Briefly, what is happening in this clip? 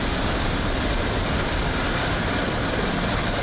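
Eurocopter EC135 rescue helicopter running on the ground with its main rotor turning.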